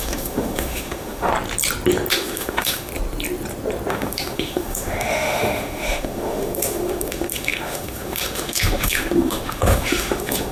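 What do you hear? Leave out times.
Close-miked chewing with frequent wet mouth clicks and smacks from a person eating.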